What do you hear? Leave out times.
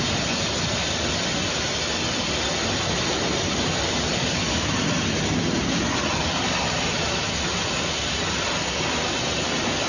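Pressure washer spraying the underside of wooden deck boards: a loud, steady hiss of the water jet on the wood.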